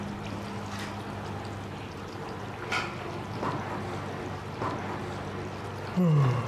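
Chili oil sizzling softly in a large iron wok as a long-handled ladle slowly stirs the dried chilies, with a few faint scrapes of the ladle. Near the end comes a short voice sound falling in pitch, the loudest thing here.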